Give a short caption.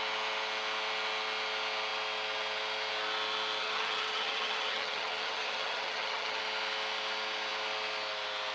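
Light aircraft piston engine and propeller running steadily at high power as the plane climbs out after a bounced landing, heard from the cockpit with a steady rush of airflow.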